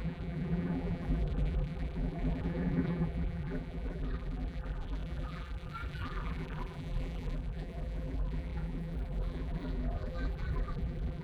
大同公園, Datong Dist., Taipei City - in the Park
in the Park, Child, The plane flew through, Traffic sound
Taipei City, Taiwan